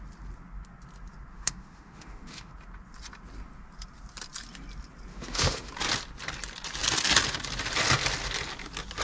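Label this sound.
plastic bag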